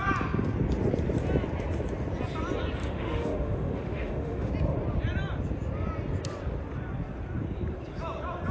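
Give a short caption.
Indistinct shouts and calls from players and spectators across a soccer field, a few short calls coming in bursts, over a steady low rumble.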